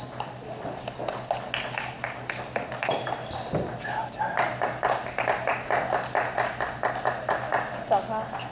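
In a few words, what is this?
table tennis ball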